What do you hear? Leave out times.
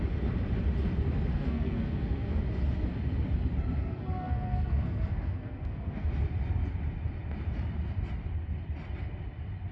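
Freight train wagons rolling past on the rails.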